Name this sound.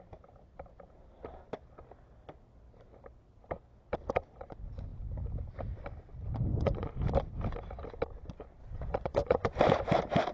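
footsteps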